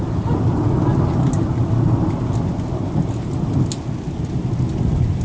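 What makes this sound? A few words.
thunderstorm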